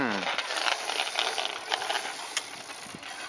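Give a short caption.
A small child's bicycle rolling and rattling over a plank walkway.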